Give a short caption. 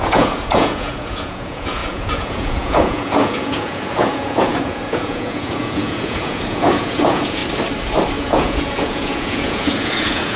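TRAIN SUITE Shiki-shima (JR East E001 series) pulling in past the platform.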